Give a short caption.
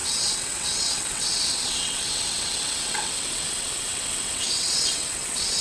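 Robust cicadas (minmin-zemi) singing.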